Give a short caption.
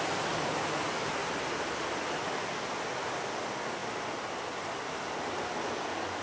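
Lionel O gauge model trains running on the layout's track.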